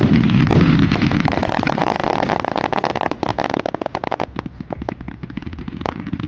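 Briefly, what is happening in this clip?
Starmine fireworks.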